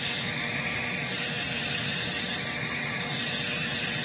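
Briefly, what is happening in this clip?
Craft heat gun blowing a steady hiss of hot air, drying wet ink on the pages of a small handmade book.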